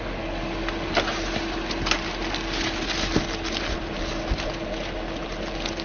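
Clear plastic bag crinkling and rustling, with scattered light knocks, as a boxed LED grow light wrapped in it is handled and lifted out. A steady low hum runs underneath.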